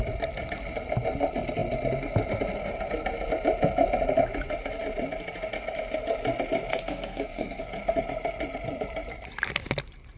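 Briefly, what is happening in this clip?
Boat engine running steadily, heard muffled through the water by a camera held underwater.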